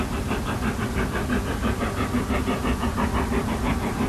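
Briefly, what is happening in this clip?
Brienz Rothorn Bahn rack steam locomotive climbing the mountain grade, its exhaust blast going as rapid, steady, even chuffs, with a steady low hum underneath.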